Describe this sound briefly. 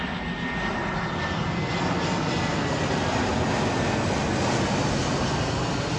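An Airbus A319-114 airliner on final approach flies low overhead on its CFM56 turbofan engines.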